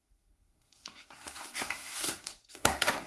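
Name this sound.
plastic bag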